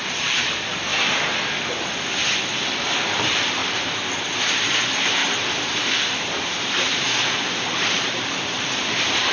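Hot oil sizzling in a large wok of frying tofu, a steady hiss that surges louder every second or so.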